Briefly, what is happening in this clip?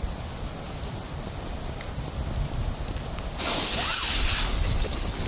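Steady faint outdoor hiss.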